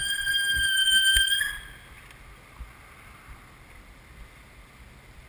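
Bicycle brakes squealing as the bike slows: one steady high-pitched squeal, about a second and a half long, that ends with a brief upward flick. Low road and wind rumble with faint thumps lies underneath.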